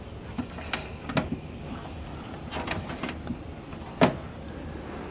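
Scattered clicks and knocks of an Apple TV box and its cables being handled and pushed into place on a shelf, with one sharper knock a little over three and a half seconds in.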